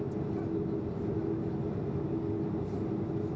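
Inside the cabin of a Boeing 737, the jet engines run steadily: an even hum with a steady tone, neither rising nor falling, while the aircraft stands nearly still before the take-off roll.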